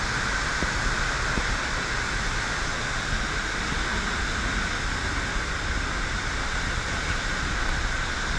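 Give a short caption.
A tall waterfall plunging into its pool, giving a steady, unbroken rush of falling water.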